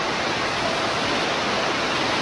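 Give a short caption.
A waterfall over 100 feet high pouring onto rocks. Water rushes on over the rock bed below in a steady, even wash of noise.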